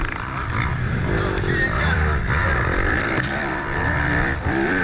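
Yamaha YZ250F four-stroke single-cylinder motocross engine revving hard under racing load, its pitch repeatedly rising and falling through throttle changes and gear shifts. Heard onboard, from the rider's helmet camera.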